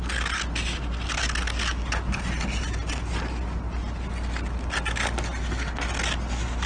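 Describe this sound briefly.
Scissors cutting through folded construction paper along a curved line, with irregular short snips and the rustle of the paper being turned between cuts.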